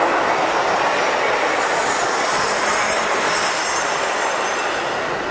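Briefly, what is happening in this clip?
Metra commuter train's stainless-steel bilevel passenger cars rolling past: a steady rush of wheels on rail, slowly fading as the last cars go by.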